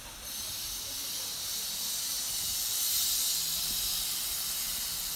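A high-pitched hiss starts suddenly about half a second in, swells to its loudest midway and eases off near the end, over a low rumble of street noise.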